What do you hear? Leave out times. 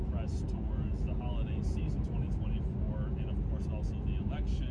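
A man talking over the steady low drone of a semi-truck's diesel engine and road noise inside the moving cab.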